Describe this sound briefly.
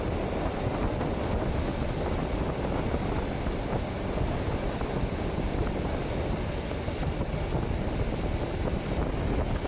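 Motorcycle riding in the rain: steady wind rush over the microphone, with the bike's engine and tyre noise on the wet road underneath.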